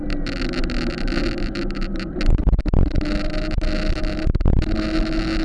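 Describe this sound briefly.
An engine running under way with wind buffeting the microphone.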